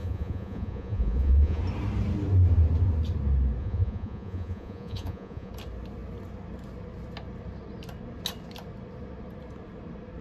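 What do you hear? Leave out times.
Hands handling steel parts at a hydraulic shop press while a steel block is set on top of a spindle shaft.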